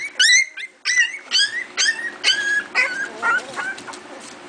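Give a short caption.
Four-week-old Miniature Pinscher puppies yipping and squealing while they play-fight.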